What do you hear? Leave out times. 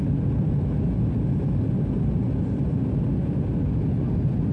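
Steady cabin noise inside an Airbus A319 during its descent: the low roar of airflow and the twin jet engines heard from a window seat over the wing.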